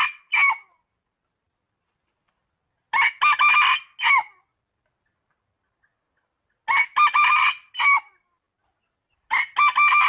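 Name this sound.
junglefowl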